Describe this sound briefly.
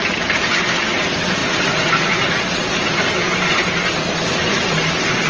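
Small screw-type concrete pump for secondary-structure column pouring running steadily: a constant hum under an even noise as wet concrete is fed into its hopper.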